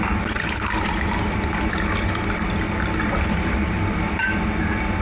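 Warm herbal decoction poured from a steel pot through a mesh tea strainer into a glass: a faint trickle of liquid, with one light clink about four seconds in.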